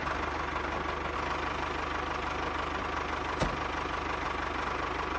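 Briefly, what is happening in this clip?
Diesel tractor engine running steadily with a fast, even knocking chug.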